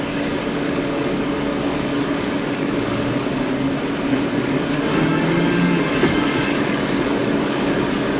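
Steady hum inside a car's cabin while it sits stationary with the engine idling and the air conditioning running.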